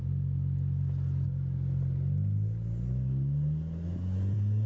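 Audi B8 A4's turbocharged engine, fitted with a new ECS pod-filter intake, pulling away and accelerating, heard from inside the cabin. The engine note is steady at first, then rises in pitch from about halfway, dips briefly about three and a half seconds in, and rises again.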